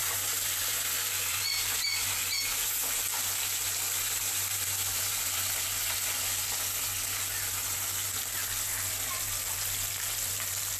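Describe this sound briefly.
Bata fish frying in hot soybean oil in an aluminium kadai.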